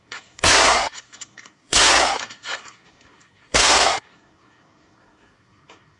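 Three loud pistol shots, each a sharp crack with a short fading tail, spaced about one and a half to two seconds apart, with fainter clicks and a smaller pop between them.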